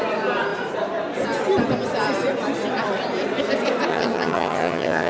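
Low, indistinct chatter of several people talking at once, with no single voice standing out.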